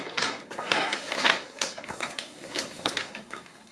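Crinkling and rustling of a folded glossy paper poster being unfolded, in irregular crackles.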